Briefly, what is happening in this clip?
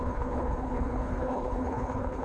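RadRover fat-tire e-bike riding along a paved path: a steady hum from the rear hub motor and fat tyres, with wind rumbling on the microphone.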